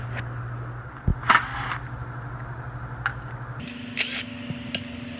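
Cordless power driver spinning out the oil pan bolts in several short bursts over a steady low hum, the loudest burst about one and a half seconds in.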